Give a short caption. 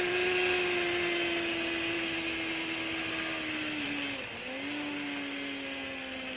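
Onboard sound of a track-day motorcycle at speed: the engine runs steadily at high revs, its pitch rising and falling with the throttle, under a constant rush of wind.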